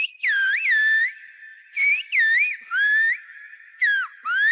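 Silbo gomero, the whistled language of La Gomera: a string of short whistled phrases whose pitch swoops up and down, carrying the words of the lyric. Between the phrases a faint steady tone lingers.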